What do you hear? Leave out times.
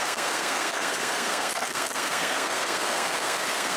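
Shallow river water running over a cobble bed, a steady rushing with a few brief louder spatters.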